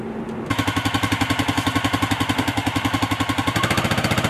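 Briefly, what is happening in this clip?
A steady engine idle.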